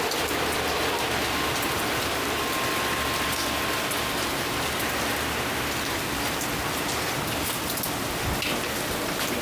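Steady hiss and patter of wet snow mixed with rain falling, with scattered drip ticks. A single thump comes near the end.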